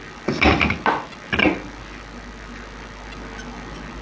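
Crunching bites into hard, dry baked clay: a quick cluster of about four sharp cracks in the first second and a half, then nothing.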